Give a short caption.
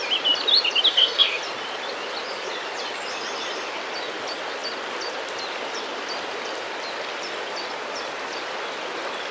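Shallow river water flowing past a half-submerged stone, a steady rush of water.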